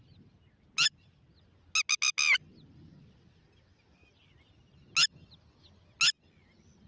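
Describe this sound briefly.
Red-wattled lapwing calling.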